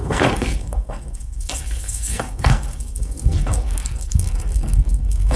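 Irregular rustling and soft thuds of a kitten scampering and pouncing after a wand toy on a backdrop.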